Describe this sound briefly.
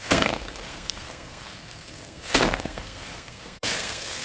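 Rice stalks being harvested by hand.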